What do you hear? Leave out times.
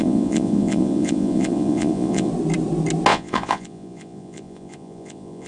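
A clock ticking quickly and evenly over a low hum.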